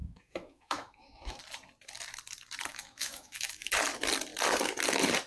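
Panini Absolute football trading cards being handled and pulled from a foil pack wrapper: light clicks and card rustles, growing into denser, louder crinkling over the last two seconds, then stopping.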